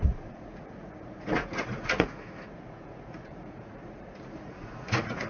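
Newly built desktop PC running with a steady low fan hum, broken by short bursts of rustling and knocking at the start, about one and a half seconds in and near the end.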